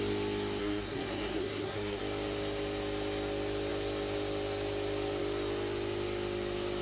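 A steady low mechanical hum made of several even tones, holding level and unchanging throughout.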